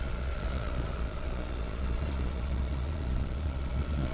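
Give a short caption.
Honda NC700X's parallel-twin engine running as the motorcycle rides along at road speed, under a heavy, steady rumble of wind on the bike-mounted action camera's microphone.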